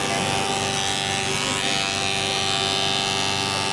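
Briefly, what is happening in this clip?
Electric hair clippers running as they shave a man's head, a steady buzz with a hiss of cutting over it.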